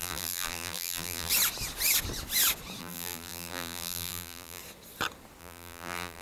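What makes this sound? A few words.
fishing pole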